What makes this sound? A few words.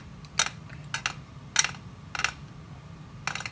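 tapping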